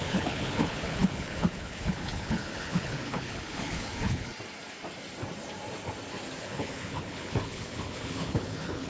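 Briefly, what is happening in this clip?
GWR Large Prairie tank engine No. 5199 moving slowly past, steam hissing over a regular low beat from its exhaust.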